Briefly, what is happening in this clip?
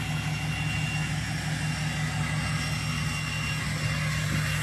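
A 2010 Ram pickup's engine idling steadily, with a thin high whine that comes and goes over it.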